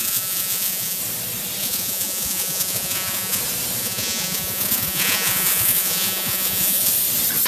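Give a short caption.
600 W YAG laser cutting machine cutting 4 mm carbon steel: a steady hiss of the cutting head's gas jet.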